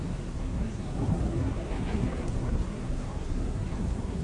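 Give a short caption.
Steady rain with rolls of thunder.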